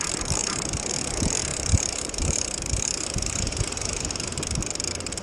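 Spinning reel being cranked, a steady mechanical whir, over wind buffeting the microphone and surf washing against the rocks.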